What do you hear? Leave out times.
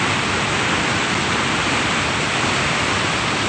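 Steady rush of floodwater pouring over a full lake's overflow weir and out of a sluice gate.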